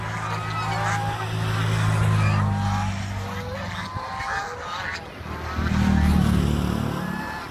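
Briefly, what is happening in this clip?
A flock of domestic geese honking and calling on the water, with many short calls overlapping throughout.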